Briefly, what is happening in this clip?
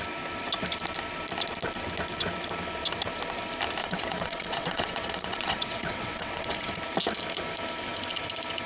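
Irregular small clicks and taps of hands and a small screwdriver handling the plastic case of a FrSky Taranis X9D radio transmitter as it is opened.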